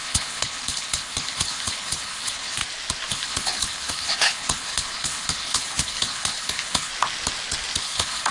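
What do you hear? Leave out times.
Stone roller rocked and rubbed on a stone grinding slab (sil-nora), grinding cumin, ginger and garlic into paste.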